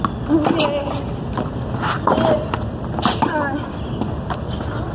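Tennis rally on a hard court: the ball struck by the rackets and bouncing, four sharp hits about one and a half seconds apart with fainter ticks between, and short pitched sounds alongside some of the hits.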